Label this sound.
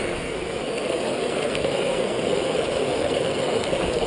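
creek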